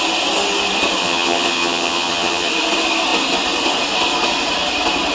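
Sawmill saw running with a steady high hiss.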